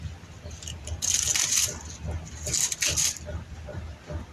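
Pruning shears snipping through fleshy succulent stems, with the rustle of handled leaves: two bouts of snipping and rustling, about a second and a half and three seconds in, the second ending in a sharp click.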